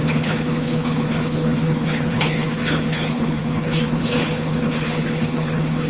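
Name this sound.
washing machine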